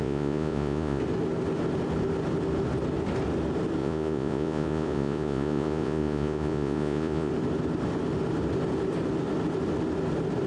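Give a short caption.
Cabin noise of a De Havilland Canada Dash 8 Q400's Pratt & Whitney PW150A turboprop engines at taxi power: a steady drone with several held tones, heard from inside the cabin.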